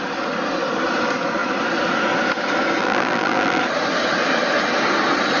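Large outdoor gas burner running steadily under a big pot of water and pork, a constant rushing sound.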